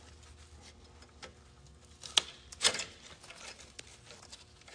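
Pick tool prying at the metal keepers of an Eaton drum brake shoe's anchor pins: faint scraping with a few sharp metal clicks, two of them close together a little past the middle.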